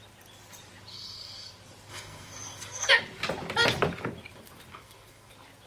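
Rottweiler giving a short run of pitched cries, each bending up and down in pitch, about three seconds in.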